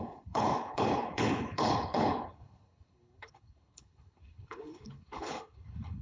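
Hammer blows on a wooden window frame: six sharp strikes in quick succession, about two and a half a second, then a few lighter knocks and taps.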